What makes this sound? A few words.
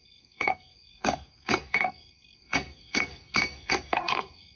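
hammer on anvil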